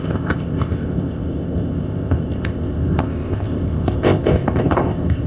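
Fingers squishing and poking sticky slime in a plastic tub: faint wet squelches and small clicks, with a few louder ones about four to four and a half seconds in.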